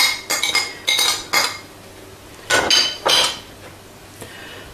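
Cutlery and a china plate clinking against a stainless steel pot as cooked ham is scraped off the plate into the pot: a quick run of sharp clinks, then two louder ones a little under three seconds in.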